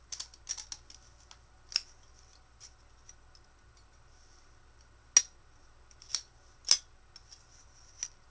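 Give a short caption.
Thin aluminum soda-can pieces clicking and crinkling under the fingers as a can bottom is pressed and re-stretched so the two stove halves will fit together. The metallic clicks come irregularly.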